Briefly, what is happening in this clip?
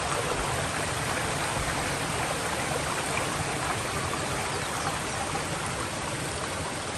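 Water running steadily over rocks.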